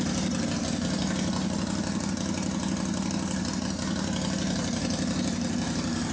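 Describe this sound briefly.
Stock exhaust of a 2019 Can-Am Outlander 570 XMR ATV with its Rotax 570 V-twin running steadily.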